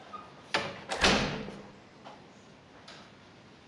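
A room door being shut: a sharp latch click, then about half a second later a louder bang as the door closes, dying away quickly.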